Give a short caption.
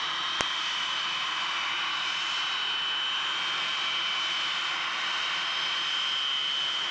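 Boeing 727-200's three Pratt & Whitney JT8D turbofans running at taxi power, a steady jet noise with a high-pitched whine held on one note.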